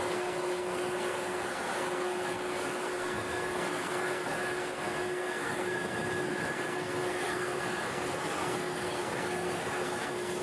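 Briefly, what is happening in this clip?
Electric locomotives running slowly.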